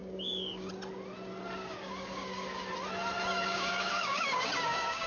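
Radio-controlled racing boats speeding across the water, their motors' high whine rising in pitch and growing louder. It is loudest as the boats pass close, a little before the end, then eases off.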